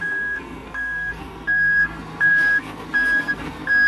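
Reversing alarm on heavy equipment beeping, one steady high tone repeating at a regular pace of about 0.7 seconds, six beeps, louder from about two seconds in, over a low engine running.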